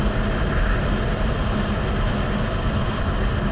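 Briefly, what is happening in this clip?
Loud wind noise on the microphone of a motorcycle riding at track speed, with a Yamaha MT-09's inline-three engine running underneath, its note shifting a little as the bike goes through the bends.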